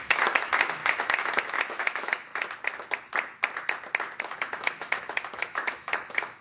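A small audience applauding, with a few close, sharp individual claps. The clapping is dense at first and thins into scattered claps toward the end.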